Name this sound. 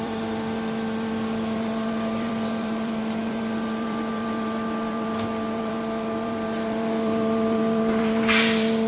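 CNC machine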